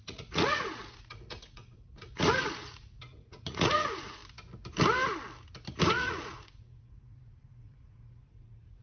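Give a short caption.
A 6L90E transmission's front pump squeaks and creaks in the case bore as it is twisted back and forth to work it loose.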